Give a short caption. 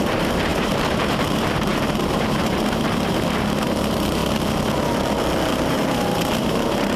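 Go-kart engine running steadily as the kart drives around the track, its pitch wavering slightly up and down.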